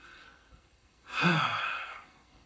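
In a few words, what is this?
sigh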